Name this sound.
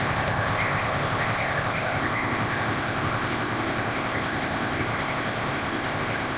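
motorcycle engine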